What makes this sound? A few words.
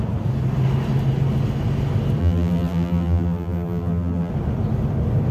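car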